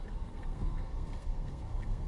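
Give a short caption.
A car's engine and road noise heard from inside the cabin while driving through deep snow.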